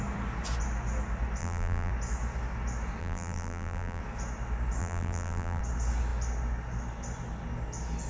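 High-pitched chirps repeated about two to three times a second, steady throughout, over a low continuous rumble.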